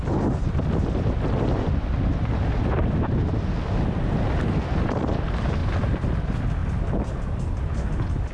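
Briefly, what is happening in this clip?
Wind buffeting the camera's microphone on a fast downhill mountain-bike run, with the tyres rolling over a dirt track and the bike clattering over bumps in many short knocks.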